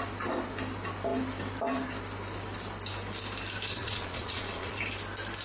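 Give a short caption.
Mustard seeds starting to pop in hot coconut oil in a nonstick pan.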